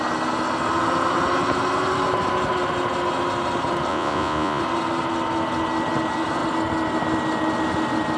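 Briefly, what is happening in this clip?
Sur-Ron X electric dirt bike riding along, its motor and drive whining at a pitch that follows the speed.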